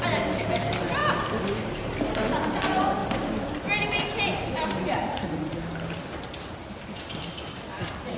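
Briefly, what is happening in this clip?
Indistinct voices talking and calling, some high-pitched, over a pony's hooves walking.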